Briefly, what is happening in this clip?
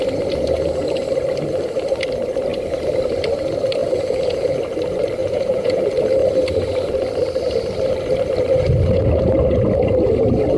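Underwater sound picked up by a diving camera.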